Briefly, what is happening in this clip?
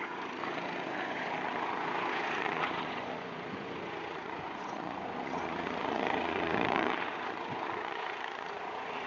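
Bell 407 helicopter hovering low, its single Rolls-Royce 250 turboshaft engine and four-blade main rotor running with a steady rushing whine over a low hum.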